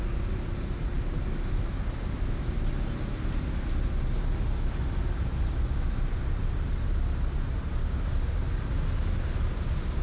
居安公園, Da’an Dist., Taipei City - In the park entrance
End of working hours, Footsteps and Traffic Sound